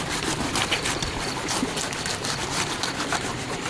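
Machete blade slicing lengthwise through the rind of a ripe jackfruit, giving a run of irregular crackling clicks as it cuts.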